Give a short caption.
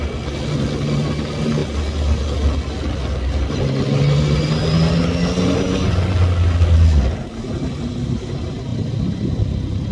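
Yamaha MT-09's inline three-cylinder engine pulling under acceleration, its pitch climbing several times through the gears.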